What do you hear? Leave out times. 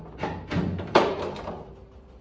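Rusty steel front fender of a 1961 GMC 5000 truck being unbolted and pulled off.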